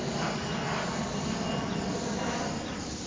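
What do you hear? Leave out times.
Airbrush spraying paint with a steady high hiss.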